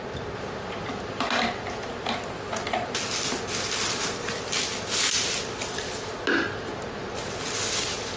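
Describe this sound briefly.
Cardboard parcel being unpacked by hand: packing tape peeled off, box flaps and plastic bubble wrap crinkling as wrapped items are lifted out.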